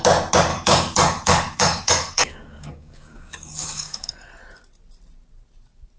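Steel hand hammer striking metal about three times a second, nine sharp blows, knocking loose the wedges that hold a power hammer's bottom die in its dovetail. The blows stop about two seconds in, and a faint scrape follows as a steel wedge is drawn out.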